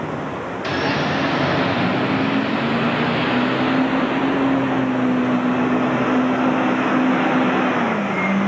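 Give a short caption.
SEPTA diesel transit bus running at a curbside stop amid steady street traffic noise.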